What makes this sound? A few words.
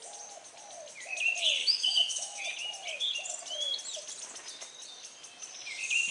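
songbird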